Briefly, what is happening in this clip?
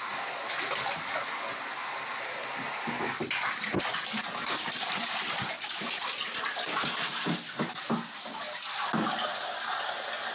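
Bathwater splashing and sloshing in a bathtub as a toddler slaps and paddles his hands in it, many short splashes over a steady rush of water.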